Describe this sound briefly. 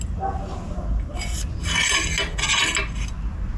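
Steel scriber scratching marking lines on a flat steel bar along a square.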